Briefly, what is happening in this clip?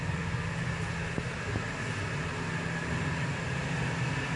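Steady whir of a kitchen chimney (range hood) exhaust fan running over a gas stove.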